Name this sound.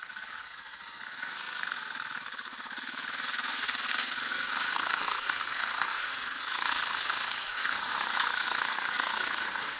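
dirt bike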